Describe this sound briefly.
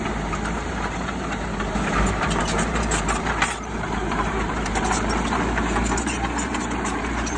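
Heavy diesel earthmoving machinery running steadily under load.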